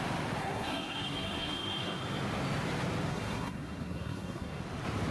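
Road traffic on a flooded street: car engines running as the cars drive through standing water, a steady wash of noise that drops abruptly about three and a half seconds in.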